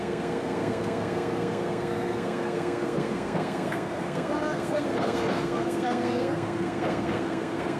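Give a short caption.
Kintetsu electric commuter train pulling away and gathering speed, heard from the front cab end.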